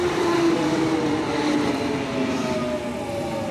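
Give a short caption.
Jubilee line 1996-stock Underground train moving slowly through the platform.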